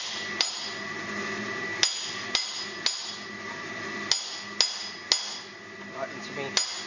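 Hand hammer striking a steel punch held against a hot forged-steel dragon head in a vise, punching in the eyes: about nine sharp metallic strikes in short groups of two or three, each with a brief ring.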